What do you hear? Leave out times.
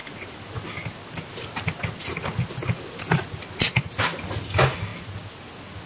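Scattered light clicks and rustles of hands handling insulated wires and a circuit board on a tabletop while the wires are bundled with a plastic cable tie.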